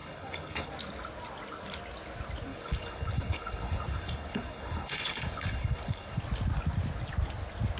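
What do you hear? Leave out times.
A fork clinking and scraping on a plate as it pulls meat off the bone.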